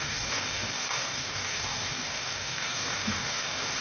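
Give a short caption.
Hot oil sizzling steadily in a frying pan as saltfish fritter batter fries, with a few sharp clinks of a metal spoon.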